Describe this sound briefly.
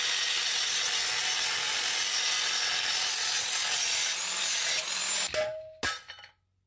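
Angle grinder with an abrasive cut-off disc cutting into a rusty square steel tube, a loud harsh grinding with a high whine that dips and recovers several times as the disc bites.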